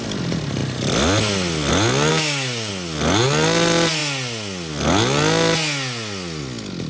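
Small two-stroke engine of a Zenoah GE2KC brush cutter running without its muffler fitted, revving up and dropping back about five times as the throttle at the carburettor is worked by hand.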